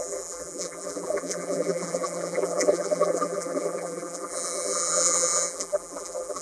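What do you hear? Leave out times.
Scuba diver breathing through a regulator underwater.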